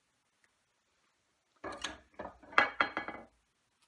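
Hand tools being handled and set down: a quick cluster of metal clinks and wooden knocks, some ringing briefly, starting about two seconds in and lasting under two seconds.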